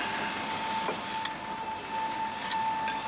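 Building-site background noise: a steady hum with a constant high tone running through it, and a single sharp knock about a second in.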